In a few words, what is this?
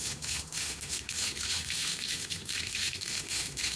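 pouring water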